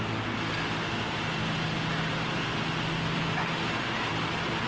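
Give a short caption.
A steady, unchanging mechanical hum with a low drone and an even hiss over it.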